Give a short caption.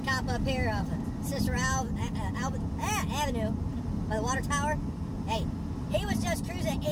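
Steady engine and road drone inside a semi-truck cab at highway speed, with a person's voice over it throughout.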